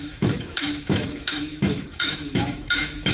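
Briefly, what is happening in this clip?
Manual soil compaction rammer with a 12-inch drop being worked up and down in its guide sleeve on soil in a compaction mold.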